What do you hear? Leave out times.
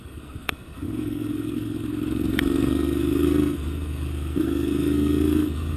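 Ducati Monster 795's air-cooled L-twin engine on the move: the revs climb and fall back in steps as it pulls through the gears.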